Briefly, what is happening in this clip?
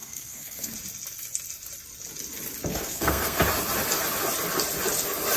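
Omelet eggs sizzling faintly in a nonstick frying pan over medium-low heat, with a few light clicks.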